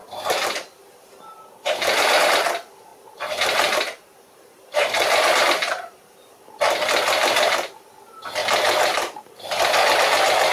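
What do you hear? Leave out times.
Domestic sewing machine stitching straight quilting lines through layered fabric, running in about seven short stop-start bursts with pauses between.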